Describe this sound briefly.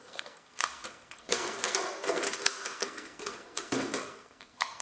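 Hands handling a metal tin lunchbox and a plastic cassette.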